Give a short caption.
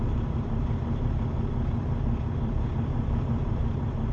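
Semi-truck's diesel engine running steadily as the rig moves slowly.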